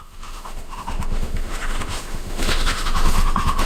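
Toothbrush scrubbing back and forth on teeth close to the microphone: rapid, even strokes, several a second, growing louder over the first second or so.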